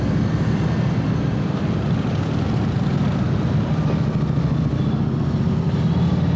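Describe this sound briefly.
A line of big touring and cruiser motorcycles riding past one after another, their engines a continuous loud rumble.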